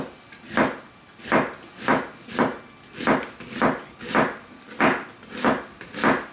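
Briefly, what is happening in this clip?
Chef's knife chopping an onion on a plastic cutting board.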